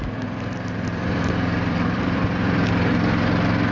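ATV engine running while driving along a dirt trail, growing steadily louder from about a second in. A sharp knock or rattle comes just after the start.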